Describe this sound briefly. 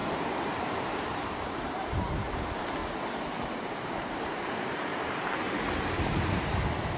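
Sea surf washing and breaking over shore rocks, a steady rush of water, with wind gusting on the microphone in low rumbles.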